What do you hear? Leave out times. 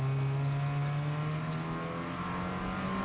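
Race car engine heard from inside the stripped cockpit, over heavy wind and road noise.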